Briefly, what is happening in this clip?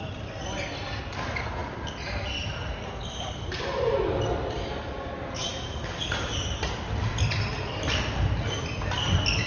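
Badminton play in a large sports hall: repeated sharp racket strikes on the shuttlecock and shoe thuds on the wooden court floor, coming irregularly.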